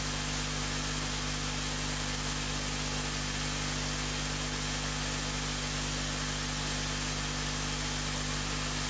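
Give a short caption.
Steady hiss with a low electrical hum underneath, unchanging throughout: the noise floor of the recording.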